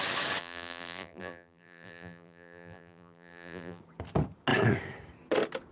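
Cordless electric ratchet spinning for about two seconds as it runs out a 10 mm bolt, then stopping abruptly. A few short knocks and clicks of tool handling follow later.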